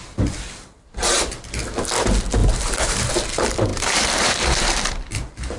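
Wrapping being torn and crinkled off a sealed trading-card box as it is opened: dense crackling starts about a second in, with sharp snaps through the middle, and dies down near the end.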